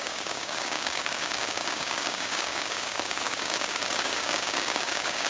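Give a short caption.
Heavy rain falling on a lake, a dense steady hiss of drops hitting the water.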